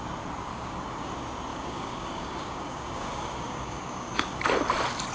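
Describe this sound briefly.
A hooked fish splashing at the water's surface while it is played on a light spinning rod.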